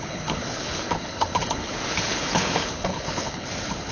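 A steady hiss with a scattering of light clicks and knocks, most of them between about a half and three seconds in.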